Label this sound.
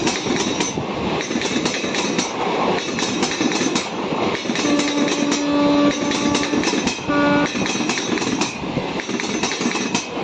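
train wheels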